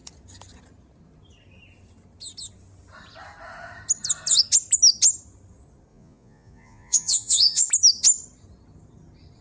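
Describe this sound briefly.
Cinereous tit (gelatik batu) singing.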